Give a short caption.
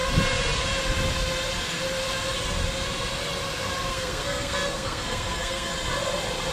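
FPV quadcopter hovering in GPS position hold, its motors and propellers giving a steady whine.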